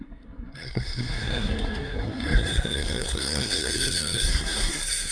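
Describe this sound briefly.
Boat motor running steadily, with a low rumble, a high steady whine and water and wind noise.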